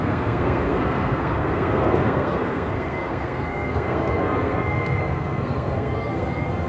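Airbus A321-231 airliner's twin IAE V2500 turbofan engines at climb thrust, heard from the ground as a steady rushing jet noise that slowly fades as the plane climbs away, with a thin, steady high whine above it.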